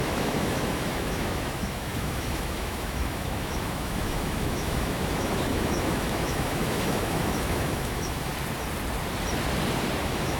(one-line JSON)
{"title": "湖井頭, Lieyu Township - Birds singing and waves", "date": "2014-11-04 10:03:00", "description": "At the beach, Sound of the waves, Birds singing\nZoom H2n MS +XY", "latitude": "24.44", "longitude": "118.23", "timezone": "Asia/Shanghai"}